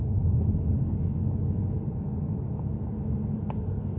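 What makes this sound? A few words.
car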